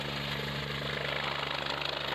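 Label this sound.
helicopter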